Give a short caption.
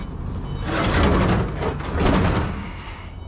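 A washing machine's sheet-metal cabinet scraping and clattering against the galvanised steel cage of an IBC tote as it is dragged and tipped in, in several rough bouts.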